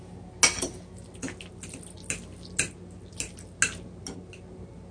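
A fork stirring and mashing drained diced tomatoes into mashed avocado in a bowl: soft wet squishes and light clicks of the fork against the bowl, about a dozen at irregular intervals.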